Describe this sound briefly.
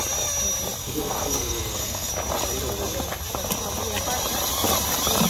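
Radio-controlled rock crawler's electric motor and gears whirring in spurts as it crawls over boulders.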